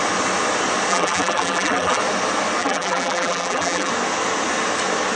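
Propane torch flame burning with a steady, even hiss as it heats a fluxed copper pipe joint for sweating, before the joint is hot enough for the solder to flow.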